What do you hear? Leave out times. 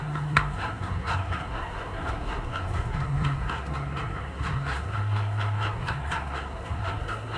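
Food crackling and sizzling in hot oil as it stir-fries, a dense, irregular patter of small pops. A low hum comes and goes underneath.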